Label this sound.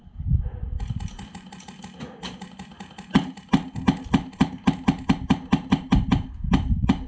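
airsoft rifle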